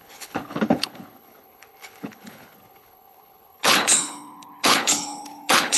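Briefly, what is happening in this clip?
Inland M1 Carbine, a new-made copy of the WWII carbine, fired from a bench rest. About six sharp shots come at uneven spacing, each with a short ringing tail, and quieter knocks and clicks from the rifle follow. The shooter calls it a rough start for a carbine with reliability problems.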